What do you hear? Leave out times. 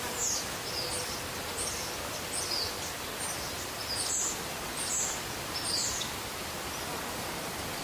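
Outdoor forest ambience: many short, high bird chirps scattered over a steady background hiss, some in quick clusters and one gliding downward.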